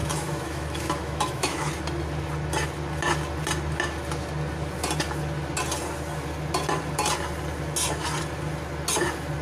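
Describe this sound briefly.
A metal spatula stirring and scraping makhana (fox nuts) around a steel kadhai, with irregular light clinks and scrapes and the rattle of the roasting nuts. A steady low hum runs underneath.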